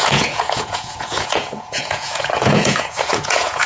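Rustling and a series of light knocks from cosmetics packaging being handled, as a boxed eyeshadow palette is picked out.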